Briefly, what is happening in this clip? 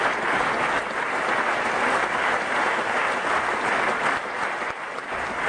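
Theatre audience applauding a concert.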